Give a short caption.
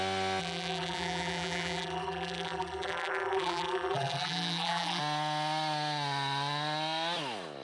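Husqvarna 445 two-stroke chainsaw with a 16-inch bar felling a pine. It is blipped a few times.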